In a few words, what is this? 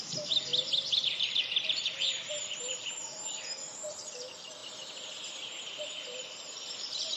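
birds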